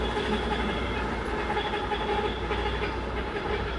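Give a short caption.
Two-section 2M62U diesel locomotive running light past and away: its two-stroke diesel engines run with wheels clattering over the rail joints, and the sound fades as it recedes.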